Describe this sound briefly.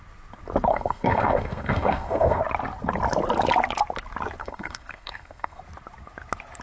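Water splashing and sloshing from a swimmer's strokes, heard by an action camera dipping in and out of the water, so the sound is muffled and gurgling with bubbles.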